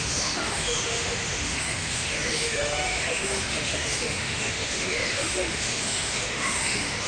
Jardin Thiole, Liberation, Nice, France - Evening starlings and children
Sitting below a tree with the recorder pointing straight up at the noisy starlings. To the lef tyou can hear the children chirping and calling (and banging on the slide) and to the right you can hear the trams go by. Early in the recording is a loud bang which the starlings react to instantly.
(recorded with Zoom H4n internal mics)